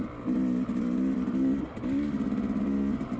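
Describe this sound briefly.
Two-stroke dirt bike engine revving up and down as it is ridden, its pitch rising and falling over and over, with short drops where the throttle is closed.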